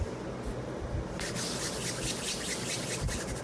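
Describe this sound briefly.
Hands working polymer clay on a silicone mold.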